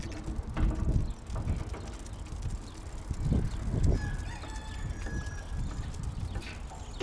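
A rooster crowing faintly in the distance, one call lasting about two seconds from roughly four seconds in, over a steady low rumble and scattered knocks of walking noise on the microphone.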